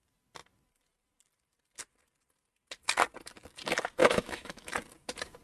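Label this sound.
card pack wrapper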